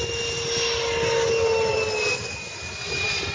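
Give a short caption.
Electric ducted-fan whine of a 90 mm model jet flying past overhead.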